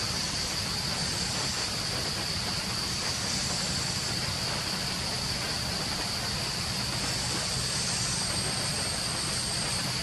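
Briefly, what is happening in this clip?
Steady, high-pitched insect drone, unbroken, over a soft background hiss, with a few faint clicks later on.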